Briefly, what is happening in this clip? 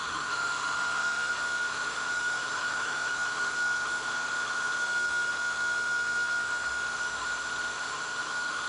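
A 20-watt, 12-volt fan inside a small 3D-printed hand dryer running at full speed: a steady rush of air with a high whine.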